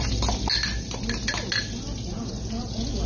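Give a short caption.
Small pancakes frying in hot oil in a stainless steel skillet, a steady fine crackling sizzle, with sharp clicks and clinks of a spoon against the ceramic batter dish and the pan scattered through it.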